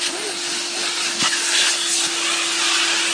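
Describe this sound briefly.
Steam cleaner jetting steam through its wand nozzle onto a carpeted car floor mat: a steady hiss over the machine's constant hum.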